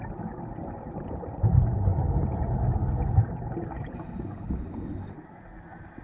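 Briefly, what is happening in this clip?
Scuba diver breathing through a regulator underwater.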